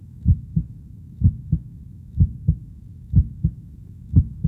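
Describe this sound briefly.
Heartbeat.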